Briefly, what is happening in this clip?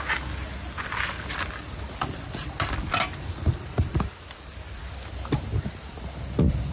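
Irregular footsteps and small sharp taps over a faint, steady high-pitched hiss.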